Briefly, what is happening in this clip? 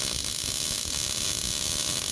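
MIG welder arc crackling and sizzling as it lays a bead on a steel tube nerf bar. The bead is being run over steel with stop-leak cutting oil on it, which the welder says is not good for welding. A couple of short arc blips come first.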